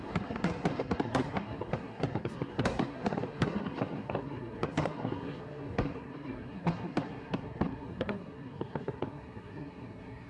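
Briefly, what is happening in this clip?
Aerial fireworks shells bursting in quick succession: a dense run of booms and crackles.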